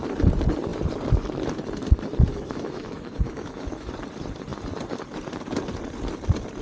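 Electric funbike riding through snow: a steady low rumble broken by irregular low thumps.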